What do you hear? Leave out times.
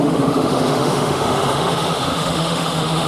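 Catamaran powerboat's engines running hard at speed as the boat passes close by.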